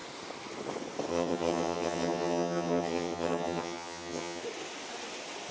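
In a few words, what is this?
ocean waves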